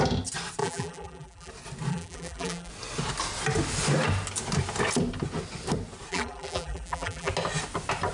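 Wooden organizer and plywood spacer pieces knocking and scraping against the inside of a wooden kitchen wall cabinet as they are slid and shifted into place. A sharp knock comes just after the start, then irregular knocks and rubbing.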